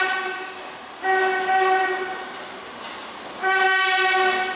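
New York City subway train horn sounding three long, steady blasts as the 5 train approaches the station, over the rumble of the oncoming train. The first blast is already sounding at the start; the others begin about a second and a quarter and three and a half seconds in.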